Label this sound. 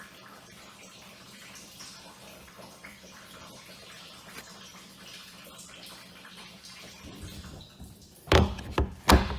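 dripping sap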